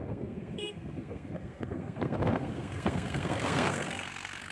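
Rough, uneven rumble of vehicle engines and road noise while moving along a road beside loaded tractors, with a very short horn toot about a second in.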